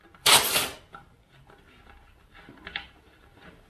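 A short hiss of air, about half a second, escaping from a bicycle tyre valve as the electric pump's hose is unscrewed from it, costing the tyre about 2 psi.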